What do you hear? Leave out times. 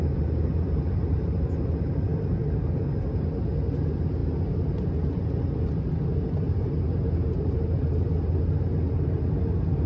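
Steady cabin noise inside a jet airliner descending on approach to land: a deep, even rumble of the engines and rushing air with a lighter hiss above it, unchanging throughout.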